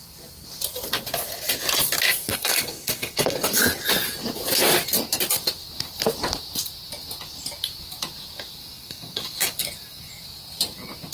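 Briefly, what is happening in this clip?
Batteries and the plastic battery holder being handled inside a megaphone's battery compartment.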